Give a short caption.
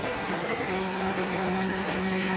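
South Western Railway electric multiple unit running along the platform.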